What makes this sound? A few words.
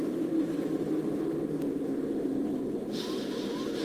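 rumble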